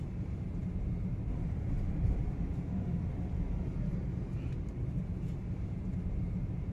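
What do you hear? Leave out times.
Road noise heard inside a moving car.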